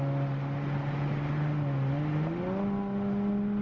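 Dodge Charger SXT's V6 engine, fitted with Flowmaster mufflers and its resonators deleted, heard from inside the cabin as the car accelerates. Its drone holds steady, then rises in pitch about two seconds in and holds at the higher note.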